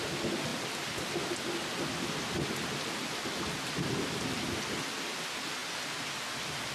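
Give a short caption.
Steady rain falling on a river and the leaves around it.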